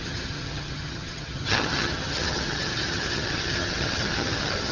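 Mercedes-Benz G-Class SUV rolling slowly down a steep ribbed steel ramp: a steady low rumble with tyre noise over the metal. The noise gets suddenly louder and brighter about one and a half seconds in and stays so.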